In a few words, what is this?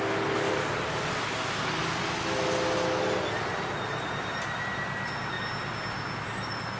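train horn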